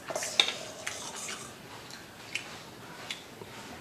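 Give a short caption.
Metal spoon clinking and scraping against a stainless steel bowl as bibimbap is stirred and mixed.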